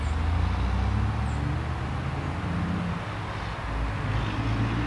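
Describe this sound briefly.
Low rumble of distant passing motor traffic.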